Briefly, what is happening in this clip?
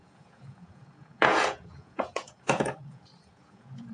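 Glass spice jars being handled and set down on a wooden countertop: a run of short clinks and knocks.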